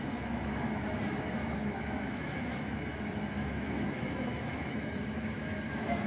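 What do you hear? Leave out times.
Container wagons of a freight train rolling past on the viaduct: a continuous rumble of steel wheels on rail, growing slightly louder.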